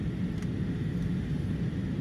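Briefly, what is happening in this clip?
Steady cabin noise inside an Airbus A320-family airliner descending through cloud: an even rumble of engines and rushing air, mostly low in pitch, with a faint steady whine above it.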